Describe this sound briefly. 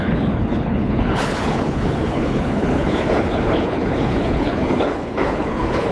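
New York City subway train of R46 cars running, a steady loud rumble with the wheels clattering over the rail joints.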